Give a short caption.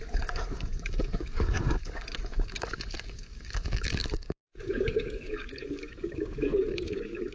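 Water heard from a camera held underwater: a muffled low rumble of moving water with gurgling and many small clicks and knocks.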